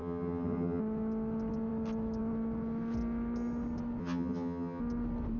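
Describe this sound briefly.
Kawasaki Ninja 1000's inline-four engine running steadily under way, its pitch climbing slowly as the bike gathers speed in one gear.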